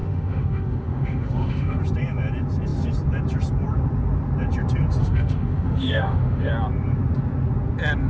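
In-cabin sound of a C7 Corvette Z06, with its supercharged V8, cruising at highway speed on run-flat tyres: a steady low drone of engine and tyre noise.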